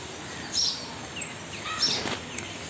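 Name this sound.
bird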